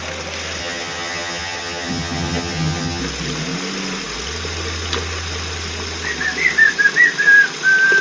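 Bathroom sink faucet running steadily into the basin and down the drain. Near the end someone whistles a short run of notes, and just before the end there is one sharp, loud knock.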